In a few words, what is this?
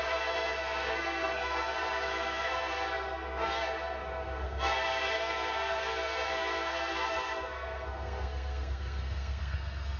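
freight train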